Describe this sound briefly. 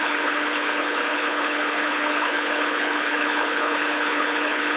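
Steady machine hum with a constant mid-pitched tone over an even rushing noise, unchanging throughout.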